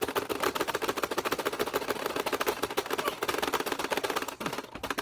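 Pie Face Showdown toy game's mechanism clicking rapidly, a fast even rattle of plastic clicks that stops just before the end.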